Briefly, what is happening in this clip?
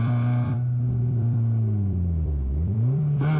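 Onboard sound of a Mazda race car's engine at racing speed, its pitch falling and climbing several times as the car brakes and accelerates around the track.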